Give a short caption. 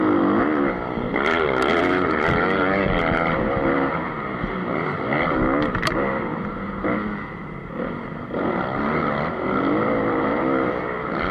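2014 Honda CRF250 single-cylinder four-stroke motocross engine, heard up close from on board, revving up and down as the rider opens and closes the throttle through the track's turns.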